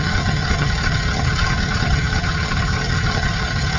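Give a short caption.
Marksman Smart Pump, a wine transfer pump, running steadily as it pumps liquid into a barrel. It is in its slowdown stage at reduced flow, close to the barrel being full.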